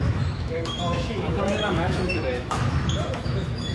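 Badminton rally in a large gym hall: a few sharp racket hits on a shuttlecock, roughly a second apart, with voices and low hall noise around them.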